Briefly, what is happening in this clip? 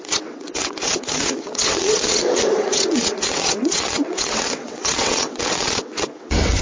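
Fret crowning file rasping over the guitar's metal frets in many short back-and-forth strokes with brief pauses, re-crowning frets that were levelled flat.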